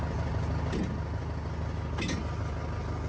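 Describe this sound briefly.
Tractor engine idling steadily.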